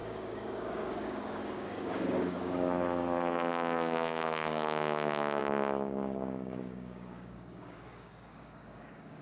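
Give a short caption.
North American SNJ-3 Texan's Pratt & Whitney R-1340 nine-cylinder radial engine and propeller at display power.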